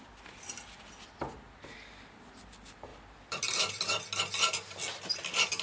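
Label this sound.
knife sharpening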